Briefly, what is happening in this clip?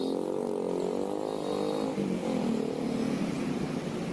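Honda ADV 160 scooter's single-cylinder engine running under way in traffic, its pitch rising and falling as the throttle changes, with road noise.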